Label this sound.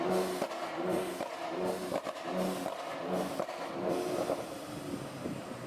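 car exhaust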